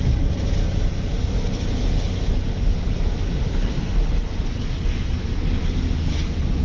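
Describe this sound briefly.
Car driving on a wet road in rain, heard from inside the cabin: a steady low road rumble under a hiss of tyres and rain.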